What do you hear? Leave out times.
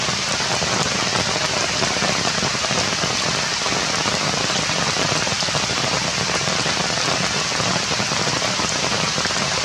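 Steady rain falling on forest foliage, an even, unbroken hiss.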